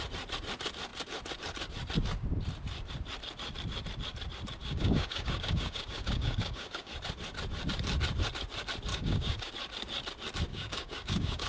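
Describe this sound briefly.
Bucksaw with a Bahco 21-inch dry-wood blade cutting deep into a thick fallen tree trunk, in steady back-and-forth strokes.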